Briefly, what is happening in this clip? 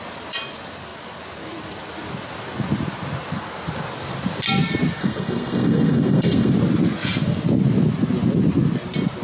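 Steel broadswords clashing during sparring: several sharp metallic clashes, each ringing briefly, about seven in all and spread irregularly.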